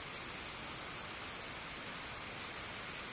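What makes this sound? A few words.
cicada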